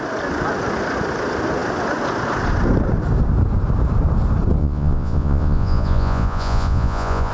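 Wind buffeting a microphone outdoors: a steady rushing noise that starts abruptly, with a heavy low rumble joining about two and a half seconds in.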